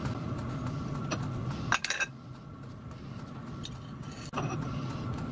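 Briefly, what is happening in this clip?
Scattered metallic clicks and clinks as a dividing head's steel index plate and crank are handled and fitted, over a steady machine hum.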